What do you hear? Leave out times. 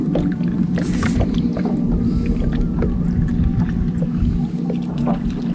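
Steady low hum of a boat's motor running, with scattered small ticks and splashes of water around the hull.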